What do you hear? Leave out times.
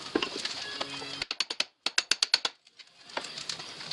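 Plasma cutter cutting a steel flat bar.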